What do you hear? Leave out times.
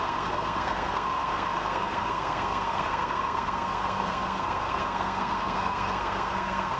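Steady drone of a light aircraft's piston engine and propeller in cruise, heard from aboard the aircraft. It holds an even pitch and level, with no change in power.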